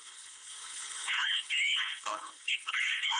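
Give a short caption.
Speech: a person talking, with the thin, narrow sound of a phone line.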